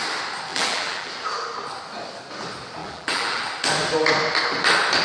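Table tennis ball bouncing in a series of sharp taps with a short ringing ping, a few spaced out at first, then coming quickly one after another over the last couple of seconds.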